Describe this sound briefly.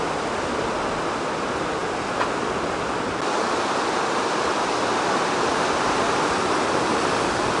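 River water rushing and cascading through eroded rock potholes in a gorge, a steady loud white-water rush.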